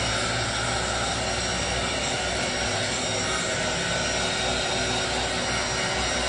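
Small handheld heat gun running, blowing hot air over a liquid resin pour with a steady, unbroken rushing hiss.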